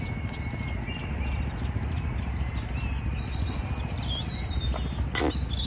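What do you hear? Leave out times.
Outdoor lakeside ambience: a steady low rumble with birds calling now and then, and a few sharp clicks of fishing tackle being handled.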